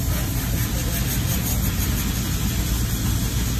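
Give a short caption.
Steady hiss over a low rumble.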